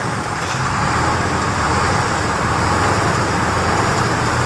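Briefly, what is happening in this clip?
Dump truck engine running steadily as its hydraulic hoist tips the loaded bed to dump soil.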